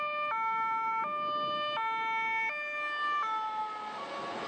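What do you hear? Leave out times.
Ambulance two-tone siren (German Martinshorn), alternating between two pitches as the vehicle approaches and grows louder.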